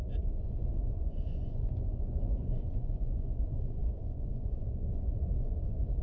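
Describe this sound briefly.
Steady low rumble of a car's engine and tyre noise on the road, heard from inside the cabin while driving.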